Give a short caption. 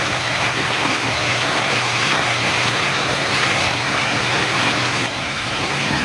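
Small waterfall cascading down rock ledges, water splashing steadily.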